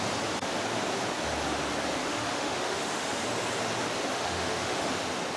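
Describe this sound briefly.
Alpine torrent and waterfall rushing: a dense, steady noise of falling and tumbling water that shifts a little in tone a few times.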